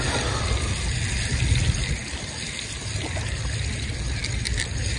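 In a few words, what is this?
wind noise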